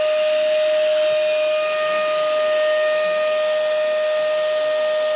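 Canister vacuum cleaner running steadily: a constant high-pitched whine over the rushing hiss of air drawn through the hose.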